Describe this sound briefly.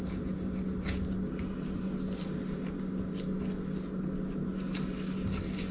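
Hands rolling and shaping soft bread dough into rolls on a silicone baking mat: quiet rubbing with light taps. A steady low hum runs underneath.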